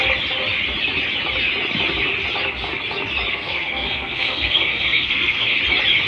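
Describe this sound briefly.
A dense chorus of many birds calling and chattering at once, high-pitched and steady throughout.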